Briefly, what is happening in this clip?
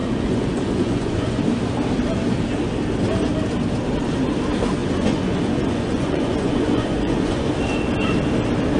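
Passenger train wheels rumbling and clattering over points and a diamond crossing, heard from a coach window, with short wheel squeals.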